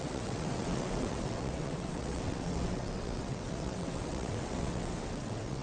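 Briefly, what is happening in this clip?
Steady noise of strong wind and breaking surf.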